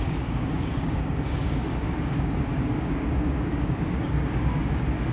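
Steady low rumble of city traffic.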